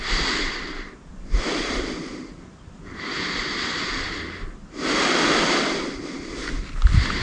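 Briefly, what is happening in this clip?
A hiker's heavy breathing close to the microphone.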